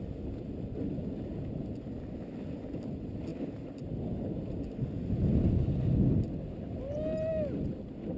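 Dog sled running over snow: a steady rushing noise of the runners and wind on the microphone, swelling about five seconds in. Near the end, one short high cry that rises and falls.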